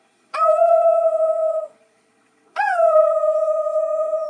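Puppy howling on cue: two long howls, each about a second and a half, that bend in pitch at the start and then hold a steady note, with short silent gaps between them.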